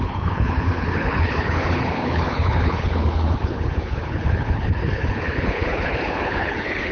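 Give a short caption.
Road traffic on a busy street: cars driving past, a steady rush of engine and tyre noise that swells and fades as vehicles go by.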